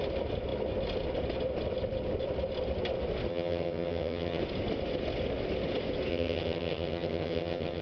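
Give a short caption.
Steam locomotive S 33-037 running along the line, heard close up from its side: a loud, steady running noise with no break.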